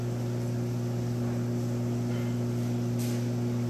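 Steady low electrical hum, with a faint click about three seconds in.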